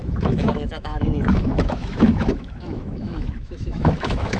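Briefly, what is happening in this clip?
Wind buffeting the microphone and choppy water slapping against a small wooden boat's hull, in an irregular low rumble, with indistinct voices now and then.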